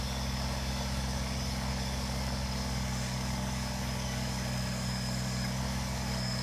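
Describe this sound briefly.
Kubota compact tractor-backhoe's diesel engine running at a steady speed while the backhoe works, an even drone with no change in pitch or level.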